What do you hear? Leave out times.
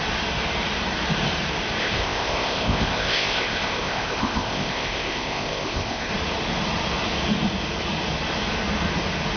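Old-type Taiwan Railways passenger coach running along the line: a steady rumble of steel wheels on rail, with an occasional sharper knock.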